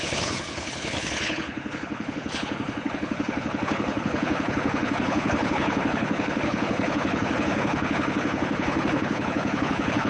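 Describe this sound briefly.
Homemade engine-driven circular saw bench running steadily and ripping a coconut-wood log lengthwise.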